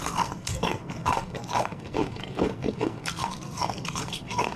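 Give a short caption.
Biting and crunching into blocks of ice with frozen fruit inside, with chewing in between: many sharp, irregular crunches throughout.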